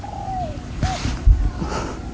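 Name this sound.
bird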